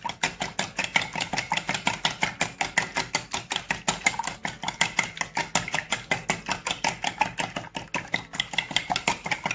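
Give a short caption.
A metal electric-mixer beater used by hand as a whisk, beating eggs and sugar in a bowl.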